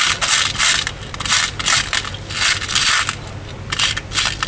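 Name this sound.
small parts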